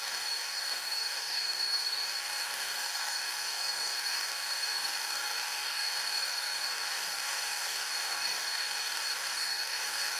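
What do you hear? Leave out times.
Metal lathe turning a cast iron flat belt pulley while a boring bar cuts the hub bore, a steady cut with a thin high ringing tone over the machine noise.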